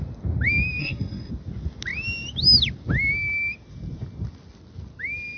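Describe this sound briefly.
A sheepdog handler's whistled commands.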